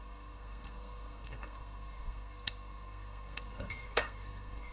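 Computer mouse clicking about six times, in short sharp clicks spread unevenly over a few seconds, over a steady electrical hum with faint constant tones.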